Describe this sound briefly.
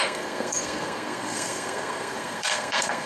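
Small steel bolts clinking against each other and against metal as they are handled.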